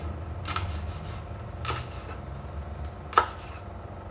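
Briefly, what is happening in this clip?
A kitchen knife slicing a green bell pepper on a wooden cutting board.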